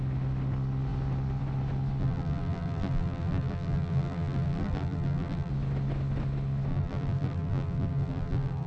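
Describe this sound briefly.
Bajaj Boxer motorcycle's single-cylinder four-stroke engine running steadily at cruising speed.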